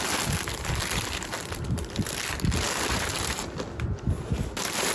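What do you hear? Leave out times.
Plastic mailer bag and clear plastic garment bags crinkling and rustling as hands unpack clothes, with the soft brush of a knit sweater and scattered sharp crackles of plastic.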